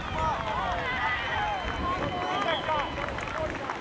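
Players, coaches and spectators shouting and calling out over one another during a youth soccer match, with a thin, faint, steady high tone for about two seconds in the middle.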